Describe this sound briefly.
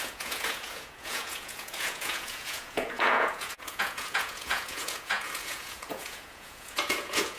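Black plastic garbage bag rustling and crinkling in irregular bursts as it is folded and tucked into a pot around blocks of floral foam.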